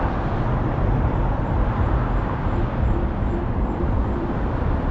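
Steady road noise from a car travelling on a busy freeway: tyre and engine rumble with rushing air and surrounding traffic.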